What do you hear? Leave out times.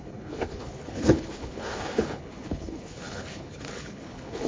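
Cardboard shipping box being opened and handled: flaps folded back and packing rustled, with scattered knocks against the box and table.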